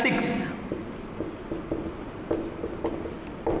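Marker pen writing on a whiteboard: a run of short scratchy strokes and light taps, faint beside the voice.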